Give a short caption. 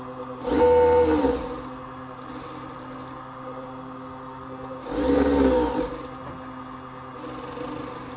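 Industrial sewing machine stitching a seam in short runs.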